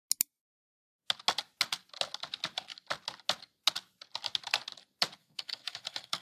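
A single mouse click, then fast typing on a computer keyboard from about a second in: runs of keystrokes with short pauses between them.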